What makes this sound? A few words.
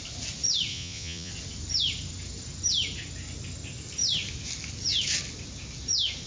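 bird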